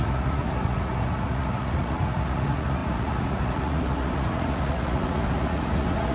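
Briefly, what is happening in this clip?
Metro-Cammell electric multiple unit pulling away and running through the tunnel, heard from inside the car.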